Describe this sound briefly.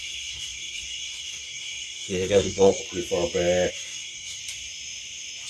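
Scattered light metallic clicks and knocks from the parts of a Marlin 1894C lever-action rifle being handled and fitted back together.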